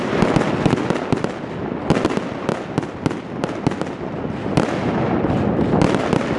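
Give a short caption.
Fireworks display: aerial fireworks bursting in a dense, unbroken barrage.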